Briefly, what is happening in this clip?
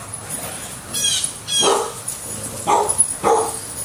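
Dog barking repeatedly.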